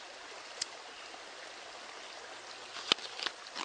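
A stream running steadily, with a few sharp clicks over it: one at the start, one just under a second in, and the loudest about three seconds in, followed by a few smaller ones.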